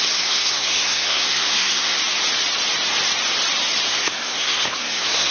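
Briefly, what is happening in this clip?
Maltese ground firework set piece burning: a loud, continuous hiss and crackle of spraying sparks.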